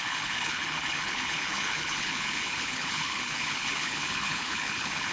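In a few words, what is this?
food processor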